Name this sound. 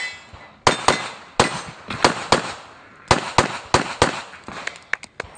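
pistol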